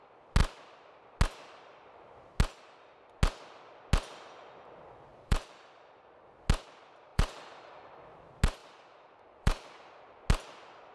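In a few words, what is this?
pistol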